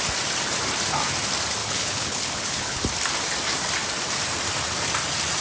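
Heavy rain pouring down in a thunderstorm: a steady, even hiss with a few scattered drip ticks.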